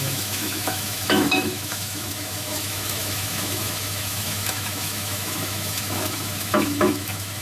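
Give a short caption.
Onions and ginger-garlic paste frying and sizzling steadily in oil on a gas stove.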